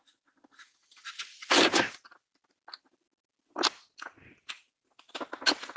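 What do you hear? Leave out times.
Screwdriver and metal parts of a garage door opener clicking, knocking and scraping as its casing screws are undone and the unit is shifted about. There are scattered single knocks.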